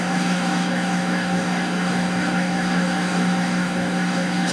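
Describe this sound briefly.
Steady low electrical hum with a scattering of faint, short clicks and taps from a cat's mouth and paw working at a rotary thermostat dial.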